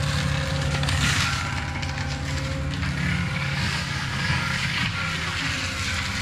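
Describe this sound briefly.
Diesel engine of a compact land-clearing machine running steadily under work.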